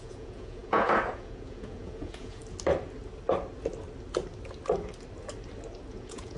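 Wooden spoon stirring thick mashed potatoes in a stainless steel pot, clacking against the pot's side. A loud double knock comes about half a second in, then single knocks every half second or so until about four and a half seconds in.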